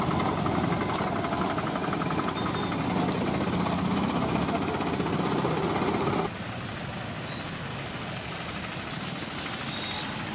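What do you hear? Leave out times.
Engine running steadily with a rapid putter.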